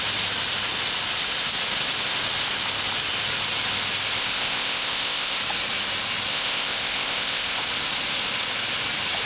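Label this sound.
snowmaking gun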